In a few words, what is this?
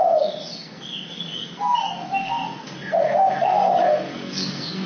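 dove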